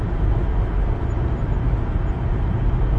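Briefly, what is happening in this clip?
Steady driving noise inside the cabin of a Maruti Suzuki Baleno hatchback on the move: a continuous low rumble of engine and tyres on the road.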